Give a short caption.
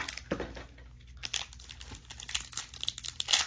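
Foil trading-card packs from a Panini Prizm mega box being torn open and crinkled by hand.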